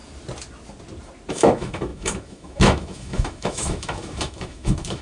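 A plastic access panel being handled and set back into its opening in a shower wall: a series of knocks and clacks, the loudest about a second in, then lighter taps as it is pressed into place.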